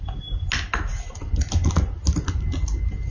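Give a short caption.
Typing on a computer keyboard.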